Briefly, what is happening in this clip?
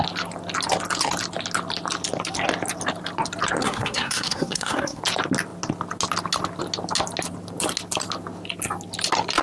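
A Shiba Inu chewing chicken feet: irregular close-up crunches and crackles of skin and small bones being bitten.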